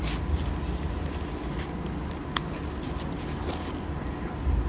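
Steel scissors making short, faint snips through a soft foam dish sponge, with one sharper click about two and a half seconds in.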